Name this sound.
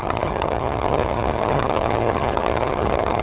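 rain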